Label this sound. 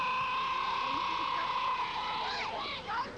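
human voice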